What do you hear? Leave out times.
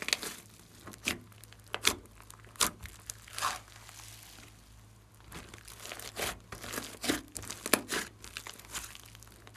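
Hands kneading and pressing a large mass of thick slime studded with small foam beads.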